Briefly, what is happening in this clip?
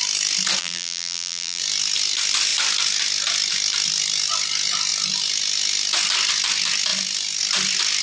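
Cut acrylic pieces being handled and lifted off a laser cutter's metal honeycomb bed.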